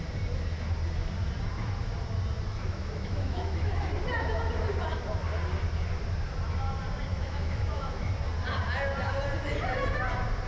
Ascolto il tuo cuore, città, I listen to your heart, city. Several chapters **SCROLL DOWN FOR ALL RECORDINGS** - Easter Monday afternoon with laughing students in the time of COVID19: Soundscape.
"Easter Monday afternoon with laughing students in the time of COVID19": Soundscape.
Chapter CLXVI of Ascolto il tuo cuore, città. I listen to your heart, city
Monday, April 5th, 2021. Fixed position on an internal terrace at San Salvario district Turin, One year and twenty-six days after emergency disposition due to the epidemic of COVID19.
Start at 3:58 p.m. end at 4:23 p.m. duration of recording 25’00”